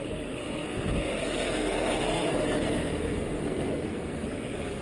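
Highway traffic passing close by on a bridge: a semi-trailer truck and cars going past with engine and tyre noise. There is a sharp low thump about a second in, then the noise swells and eases off slowly.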